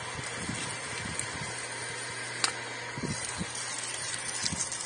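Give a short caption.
Garden hose spraying water under pressure from a half-horsepower electric surface pump.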